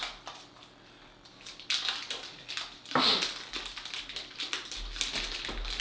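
Paper wrapper on sticks of butter crinkling and rustling as it is peeled off by hand, in short irregular crackles with a few small clicks.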